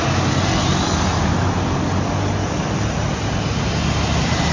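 Road traffic driving past close by: a van, cars and a motorcycle, a steady mix of engine hum and tyre noise.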